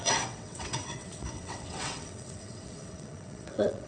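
Metal spatula scraping and knocking against a frying pan as a cooked beef burger patty is lifted out. A few short clinks, the loudest right at the start and fainter ones over the next two seconds.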